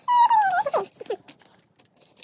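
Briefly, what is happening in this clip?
A few short, high-pitched whining cries with pauses between them. The first is the longest and loudest, and the next one falls in pitch.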